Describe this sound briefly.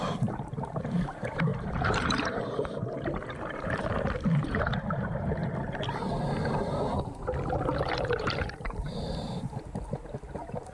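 Scuba regulator breathing underwater.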